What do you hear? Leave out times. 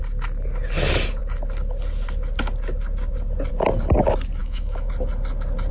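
Small pet rodent chewing a green leaf in its wire cage: faint crunching and small clicks throughout.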